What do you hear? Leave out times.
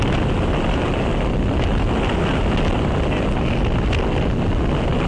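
Loud, steady wind rumbling and buffeting on the microphone in strong storm winds.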